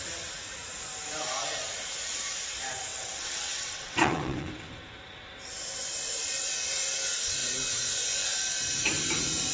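Red sheet-steel side door of a cattle crush swung shut, closing against its steel frame with one loud metallic clang and a short ring about four seconds in. A lighter metal click of a latch follows near the end.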